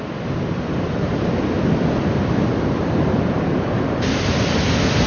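Ocean surf breaking on a beach, a steady rush of white water. There is a momentary gap in the sound just after the start.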